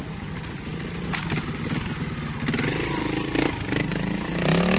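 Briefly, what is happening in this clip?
Trials motorcycle engine running at low revs with short bursts of throttle as it picks its way over rocks.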